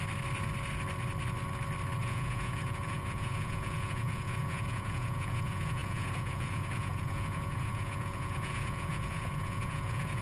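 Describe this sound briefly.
Evinrude 50 hp E-TEC two-stroke outboard motor running steadily under way, with a constant engine whine over a low rumble.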